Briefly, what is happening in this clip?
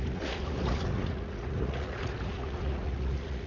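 Wind buffeting the microphone over the wash of sea water against a rock breakwater, with a steady low hum underneath.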